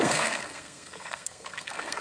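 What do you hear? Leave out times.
A hooked fish thrashing and splashing at the water's surface as it is played and brought to the landing net.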